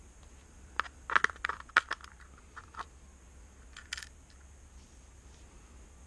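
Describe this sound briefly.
Light clicks and taps of small guitar-wiring parts being handled: a metal potentiometer being fitted to a jig, with wire and a capacitor.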